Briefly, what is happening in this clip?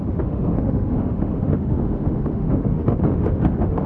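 Wind buffeting the microphone.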